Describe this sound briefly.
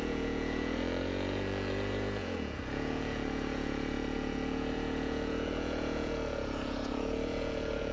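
Honda CRF300 Rally's single-cylinder engine running under way, its revs slowly rising and falling.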